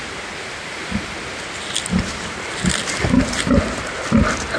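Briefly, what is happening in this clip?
A pig grunting.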